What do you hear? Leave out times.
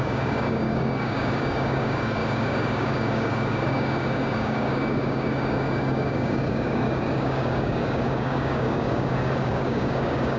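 Phoenix 2000 electric RC glider's brushless motor and propeller running, a steady high whine over loud wind rush on the onboard camera.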